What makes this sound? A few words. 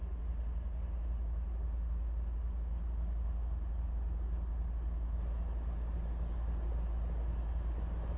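diesel locomotive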